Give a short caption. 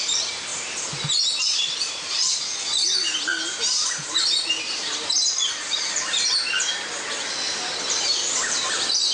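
A dense chorus of many birds chirping and calling at once.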